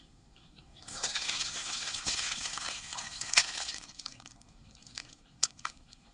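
Fish curry poured from an iron kadai into a steel pot, a liquid pour and splash that runs for about three seconds, then a few light knocks as the last fish pieces slide out and the pan rim touches the pot.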